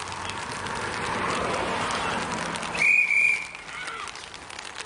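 A referee's whistle gives one short, shrill blast about three seconds in, lasting about half a second, over a noisy outdoor background.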